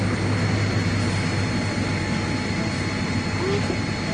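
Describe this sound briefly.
Steady cabin noise inside a Boeing 787-10 during pushback.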